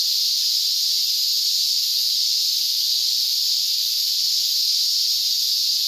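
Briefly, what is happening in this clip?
Loud, steady chorus of cicadas: one unbroken high buzz with no pauses.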